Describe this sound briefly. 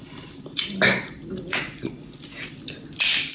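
Snow crab leg shells being cracked and snapped apart by hand: several sharp cracks.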